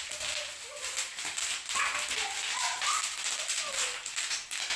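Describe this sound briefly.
Bubble wrap popping in a rapid, irregular crackle of small pops as it is crawled and pressed on by hand.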